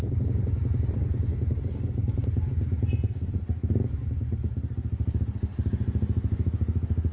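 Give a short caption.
Motorcycle engine running at low road speed.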